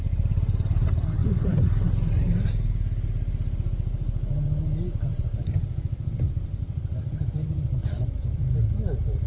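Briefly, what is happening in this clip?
Car engine idling with a steady low rumble.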